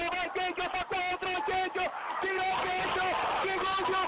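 Male football commentator narrating a play rapidly and without pause in Spanish.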